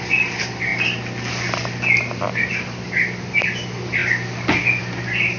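A small bird chirping over and over, short high chirps about two a second, with two sharp clicks about three and a half and four and a half seconds in over a steady low hum.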